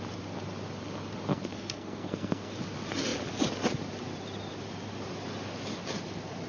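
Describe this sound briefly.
Steady outdoor background hiss with scattered rustles and knocks from movement through grass and handling of the camera close to the ground.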